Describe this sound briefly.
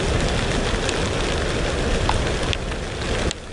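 Outdoor wind noise on the microphone.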